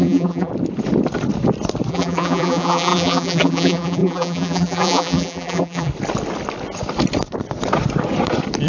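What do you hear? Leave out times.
Green Vitus Sommet 29 enduro mountain bike ridden fast down a loose, rocky trail: tyres crunching over stones and the bike rattling with many small knocks, under heavy wind buffeting on the camera microphone.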